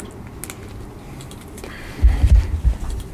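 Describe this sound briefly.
Panini Prizm football cards being handled and set down on the table: faint clicks and rustling.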